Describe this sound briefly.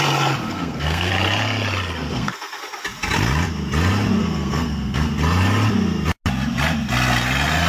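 Jeep engine revving up and easing off again and again as the four-wheel-drive labours through deep mud, its pitch rising and falling in repeated swells.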